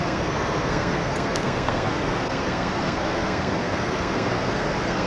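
Steady low hiss of microphone room noise, with two faint computer-mouse clicks close together a little under one and a half seconds in.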